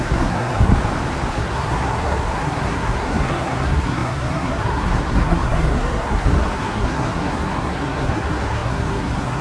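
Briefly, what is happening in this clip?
Jet aircraft engines running steadily at an airport, with a faint whine, while wind buffets the microphone with an uneven low rumble.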